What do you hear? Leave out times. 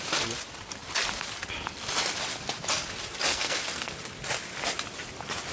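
Footsteps crunching and rustling through dry fallen leaves and twigs, with irregular snapping and crackling as people scramble over branches and rock.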